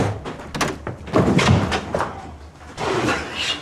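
A door banging and rattling, with a string of sharp knocks and thumps spread over a few seconds.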